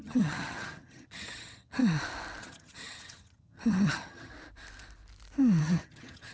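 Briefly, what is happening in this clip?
A person breathing heavily in a run of sighs.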